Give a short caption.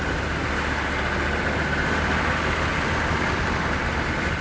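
Off-road 4x4 engine running steadily as the vehicle drives along the sleepers of a narrow-gauge railway track, with tyre and road noise.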